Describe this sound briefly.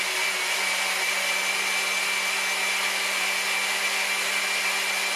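An old countertop blender, about 30 years old, running at one steady speed, puréeing tomato and onion in tomato juice.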